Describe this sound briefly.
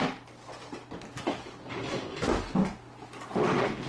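Cardboard boxes being handled.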